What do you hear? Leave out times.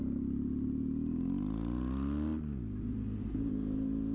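Triumph Thruxton's parallel-twin engine under way, heard from the rider's seat.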